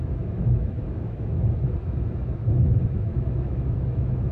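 Car driving: a loud, steady low rumble of engine and road noise.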